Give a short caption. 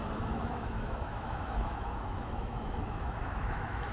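Road traffic on an adjacent road: a car's steady tyre and engine noise swelling and fading slowly, over a low rumble.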